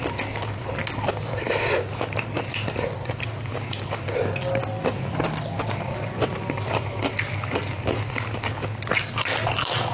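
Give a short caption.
A person biting and chewing crunchy kerupuk crackers with fried rice, many crisp crunches.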